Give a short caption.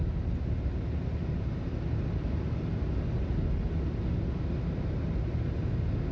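Steady low rumble of a car's engine and tyres heard from inside the cabin while cruising on a highway.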